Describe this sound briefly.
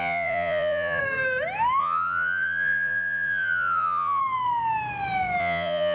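Fire brush truck's siren sounding a slow wail: each cycle rises quickly to a high pitch, holds briefly.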